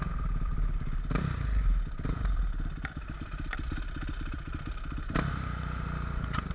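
Yamaha YZ450F's single-cylinder four-stroke engine idling with a low, even pulse, with a few sharp knocks over it; the engine stops right at the end.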